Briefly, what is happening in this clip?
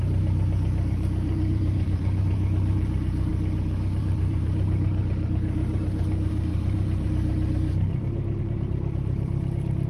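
Small fishing boat's engine running steadily.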